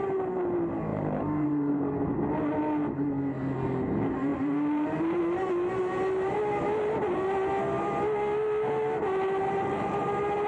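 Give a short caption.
Turismo Carretera Torino race car's straight-six engine running hard at high revs, heard from inside the cockpit.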